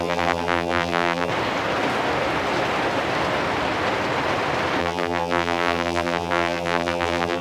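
Steady rain falling on corrugated metal roofs, an even hiss with no let-up.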